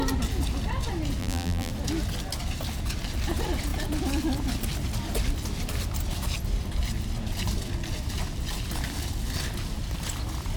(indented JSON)
{
  "title": "gravel path, Ginkakuji gardens - walkers",
  "date": "2014-11-02 15:12:00",
  "description": "steps gardens sonority",
  "latitude": "35.03",
  "longitude": "135.80",
  "altitude": "96",
  "timezone": "Asia/Tokyo"
}